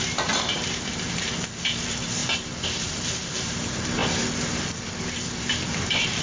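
Sliced beef sizzling and browning in a hot wok while a metal wok spatula stirs it, scraping and clinking against the wok at intervals over a steady frying hiss.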